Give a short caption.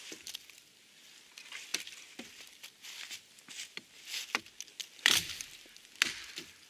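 Hatchet chopping a dry, barkless dead branch.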